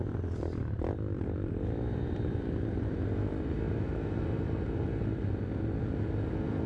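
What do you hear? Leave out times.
Pit bike engines running hard as a pack of riders pulls away on a dirt motocross track; the nearest bike's engine revs rise and fall repeatedly through acceleration and gear changes.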